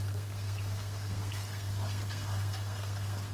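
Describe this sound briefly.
Blended chili paste frying in oil in a wok, sizzling with scattered small pops, and a wooden spatula stirring through it, over a steady low hum.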